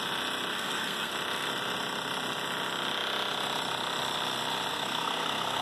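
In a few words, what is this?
demolition hammer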